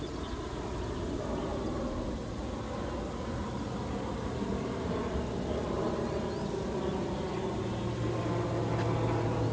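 Aircraft engine noise: a steady hum with several held tones, growing a little louder near the end.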